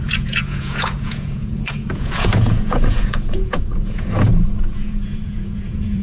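Knocks, scrapes and rustling of a fishing rod and gear being handled in a plastic kayak, loudest from about two to four and a half seconds in, over a faint steady low hum.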